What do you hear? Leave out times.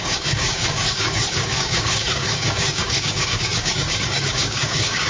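Wet puffer jacket being scrubbed by hand with a bristle brush in soapy water.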